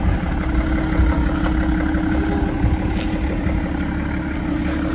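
A vehicle engine running steadily: a constant low rumble with an even hum.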